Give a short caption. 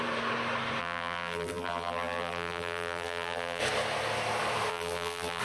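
Off-road 4x4 engine revving hard under load, its pitch surging up and down again and again.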